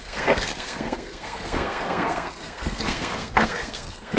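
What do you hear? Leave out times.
Mountain bike descending a rough, rocky trail: a continuous irregular clatter of knocks and rattles from the tyres, chain and frame hitting rocks and bumps.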